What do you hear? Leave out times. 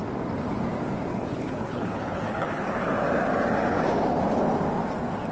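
Road traffic noise: a steady rush of passing vehicles that swells and fades several times as cars go by.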